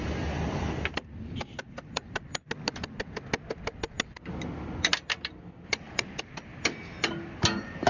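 Hammer striking the steel chassis frame and bolts of a Hino truck, a run of sharp metallic blows about four a second starting a little over half a second in, the later blows louder and briefly ringing.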